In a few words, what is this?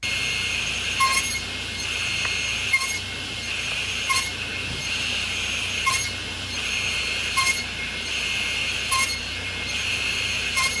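table saw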